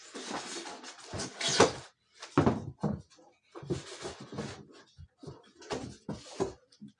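Cardboard box and packing material being handled while a scooter is unpacked: irregular rustling, scraping and knocks, with the sharpest knocks about two seconds in.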